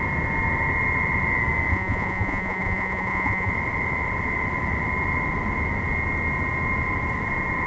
Wind harp test in bunker on Hawk Hill, Headlands CA
testing a wind harp arrangement in the long bunker under Hawk Hill. The view from here is great!
United States of America